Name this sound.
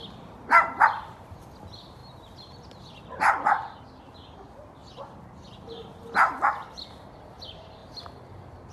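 dog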